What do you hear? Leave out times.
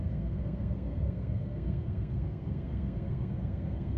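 Boeing 787-9 cabin during the initial climb after takeoff.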